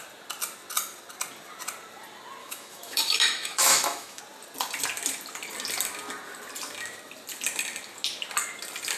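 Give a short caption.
Kitchen knife making quick small clicks and scrapes as a piece of ginger is peeled by hand, with a few louder clinks of metal on a steel pot.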